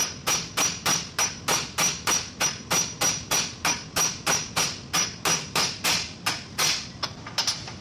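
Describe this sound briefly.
Hammer blows on a steel drift driving a bronze bush into the bore of a forklift steering axle housing, metal on metal with a short ring after each blow.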